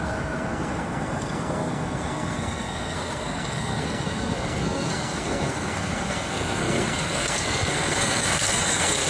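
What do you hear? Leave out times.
Brushed electric motor whine and drivetrain of a RedCat Volcano EPX 1/10-scale RC monster truck driving toward the microphone, with its tyres crunching on gravel.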